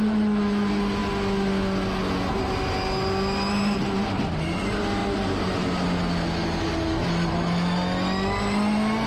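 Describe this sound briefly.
Schnitzer BMW 320 Turbo Group 5 race car's turbocharged four-cylinder engine at racing speed, heard from inside the cockpit. The revs rise and fall through the corners, with several quick dips where the gears change.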